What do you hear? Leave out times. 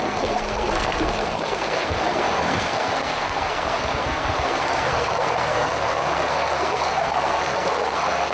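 River water running over a shallow gravel riffle.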